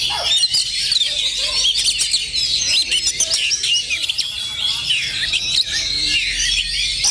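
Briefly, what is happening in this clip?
Oriental magpie-robins singing together, a dense unbroken tangle of quick, high whistled phrases with no pause.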